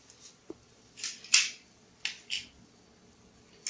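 Handling noises from a cardboard toy box and small plastic building-brick toys: a few short scrapes and clicks, the loudest about one and a half seconds in.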